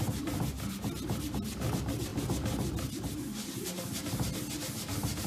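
Paper kitchen towel scrubbed back and forth over a paste of baking soda and oil on a cabinet top, quick repeated rubbing strokes working off built-up kitchen grease.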